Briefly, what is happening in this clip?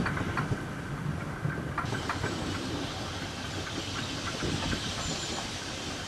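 A steam train running in the distance and fading, with a few sharp rail clicks.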